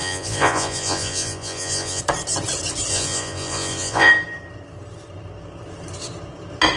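Wire whisk beating yogurt in a bowl: a fast, wet scraping and rattling with occasional metal clinks against the bowl, stopping with a sharp clink about three and a half seconds in. Another single clink comes near the end.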